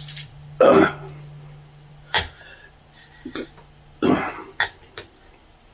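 A man clearing his throat twice, loudest about half a second in, with crinkles and sharp clicks as a plastic straw is taken from its wrapper and pushed into a small drink carton. A low steady hum runs underneath and stops near the end.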